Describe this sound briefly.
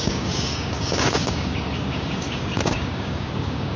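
Phone-camera handling noise: clusters of short, sharp clicks and knocks as the phone is moved and bumped.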